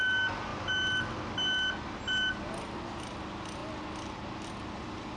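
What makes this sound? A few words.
dump truck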